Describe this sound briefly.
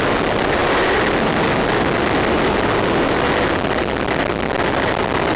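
Paramotor (powered paraglider) engine running steadily in flight, with a loud rushing noise of air over the microphone.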